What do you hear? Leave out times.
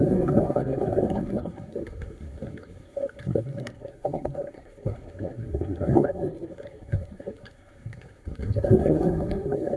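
A scuba diver's regulator breathing underwater.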